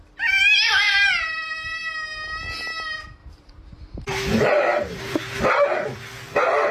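A cat's long, drawn-out yowl lasting about three seconds, rising and then slowly falling in pitch. From about three and a half seconds in, a husky gives a string of short, rough cries, one every half second to a second.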